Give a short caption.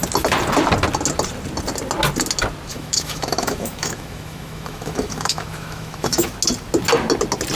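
Yorkshire terriers playing on a wooden deck: claws clicking on the boards and plastic Christmas ornaments rattling and clattering as the dogs carry and knock them about. It comes as irregular clicks and rattles, with several busier spells.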